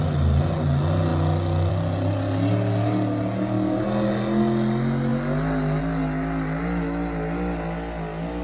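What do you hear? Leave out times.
Pulling truck's engine running hard at high revs as it drags a weight-transfer sled.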